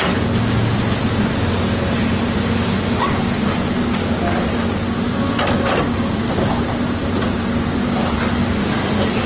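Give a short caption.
CAT 320D hydraulic excavator's diesel engine running steadily under load while it digs rocky ground.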